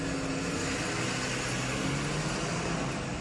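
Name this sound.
vehicle engine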